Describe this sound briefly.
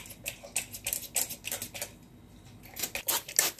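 Kitchen sponge scrubbing a gritty white powder across a glass-ceramic stovetop.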